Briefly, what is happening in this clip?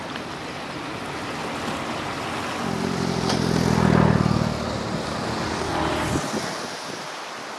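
Fast-flowing floodwater of a swollen river rushing past a bridge pier, a steady watery rush with wind noise on the microphone.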